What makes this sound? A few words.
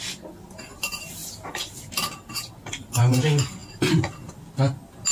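cutlery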